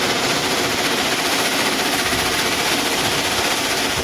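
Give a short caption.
Small locomotive running along the line, heard from its footplate.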